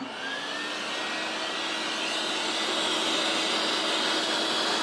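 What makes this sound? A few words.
orbital sander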